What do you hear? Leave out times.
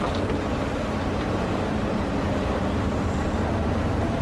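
Heavy diesel engines of a crawler excavator and dump trucks running at work, a continuous machine rumble.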